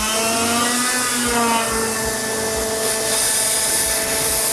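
Belt grinder's electric motor and abrasive belt running at speed with a steady whine and a hiss. The pitch shifts during the first two seconds as the speed is turned up, then holds. The high hiss grows stronger about three seconds in.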